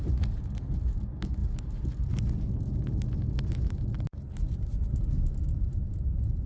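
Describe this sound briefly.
Car driving on a dirt road, heard inside the cabin: a steady low road and tyre rumble with scattered clicks and knocks over the rough surface.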